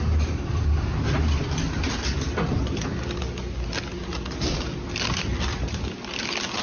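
Elevator doors sliding open over the low hum of the car, which fades out, then footsteps and movement along a hallway with a few sharp clicks.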